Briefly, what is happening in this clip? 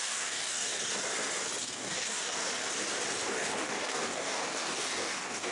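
Tofalar 500 Long motorized snow tow running under way, its engine and track noise mixed with a steady rush of wind.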